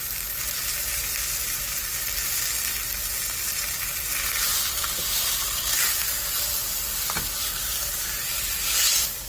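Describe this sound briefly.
Thin steak searing in very hot olive oil in a cast-iron skillet: steady sizzling with scattered small pops.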